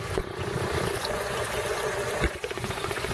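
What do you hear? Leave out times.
Shallow river water flowing and rippling steadily.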